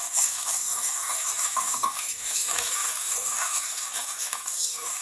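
Hand squishing and swirling a thin flour-and-water batter in a large aluminium wok, a wet sloshing, to break up lumps of flour for a gravy. A steady high hiss runs underneath.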